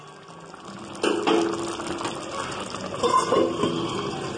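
Chicken and potato curry sizzling and simmering in a kadai, a steady hiss that starts about a second in, with a few clinks of cookware against the pan.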